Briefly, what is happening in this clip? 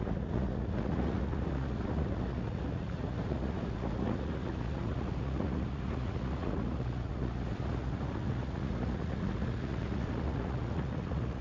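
Car driving, with wind and road rumble.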